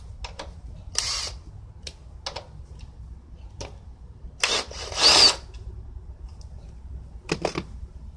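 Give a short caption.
Ryobi cordless drill with a socket, run in short bursts to remove bolts on a motorcycle, among clicks and clinks of tools being handled.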